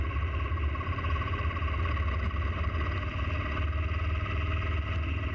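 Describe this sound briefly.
Yamaha motorcycle riding at steady road speed, its engine running evenly.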